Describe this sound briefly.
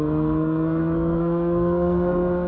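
Triumph Street Triple S inline three-cylinder engine through an SC-Project SC1-R slip-on exhaust with its dB-killer fitted, heard while riding.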